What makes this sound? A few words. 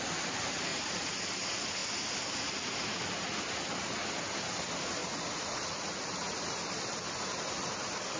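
water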